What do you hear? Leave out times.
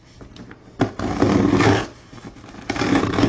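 A cardboard shipping case being opened and handled by hand.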